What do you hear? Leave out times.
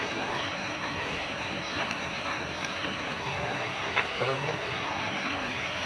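Steady rushing of river water.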